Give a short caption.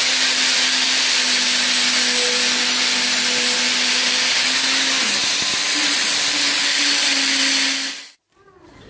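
Angle grinder with a green abrasive disc running against the steel handles of lasting pincers, a steady hiss over a constant motor hum.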